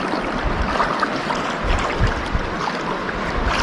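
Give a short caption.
Rushing water of a fast-flowing mountain stream, a steady hiss.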